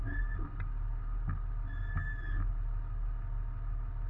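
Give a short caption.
Aircraft tow tug's engine running steadily under load as the tow strap to the C-17 pulls taut.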